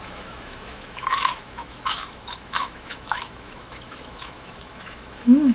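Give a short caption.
Crunching and chewing of crispy pan-fried dumplings: scattered crackly bites and clicks.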